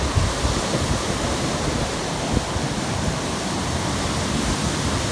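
Ocean surf breaking over rocks and washing up against a seawall: a steady rushing wash, with wind rumbling on the microphone.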